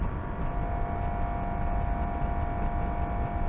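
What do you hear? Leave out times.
Steady hiss and low hum of an old VHS tape playing through a silent stretch, with faint steady whining tones.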